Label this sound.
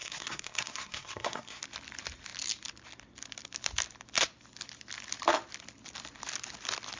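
plastic bag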